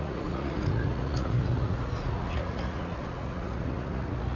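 Motorcycle engine running steadily while riding, with a low hum under an even rush of noise.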